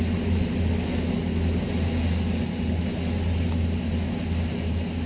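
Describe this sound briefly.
Steady low rumble of a 1998 Sea Ray 330 Sundancer's twin engines running as the cruiser moves along at an even speed.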